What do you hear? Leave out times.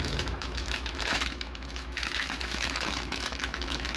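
Clear plastic wrapper of a trading-card hanger pack crinkling and crackling as it is handled and opened.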